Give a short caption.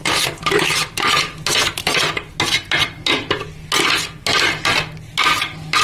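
Raw chicken pieces being turned by hand in a thick blended marinade in a bowl.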